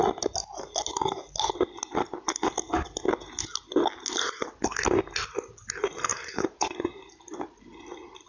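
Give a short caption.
Close-miked chewing and biting of edible clay halva coated in kaolin cream: wet, crackly crunching and smacking.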